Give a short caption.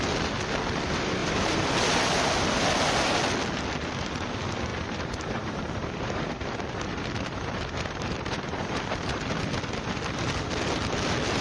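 Heavy wind noise on the microphone of a sport motorcycle riding at speed on the open road, with the engine and tyre roar underneath.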